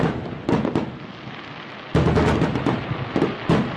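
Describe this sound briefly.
Fireworks display.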